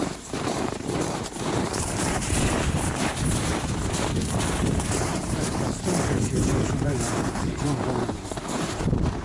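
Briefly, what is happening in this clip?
Footsteps crunching in packed snow as a person walks along a snowmobile track, with clothing rustling.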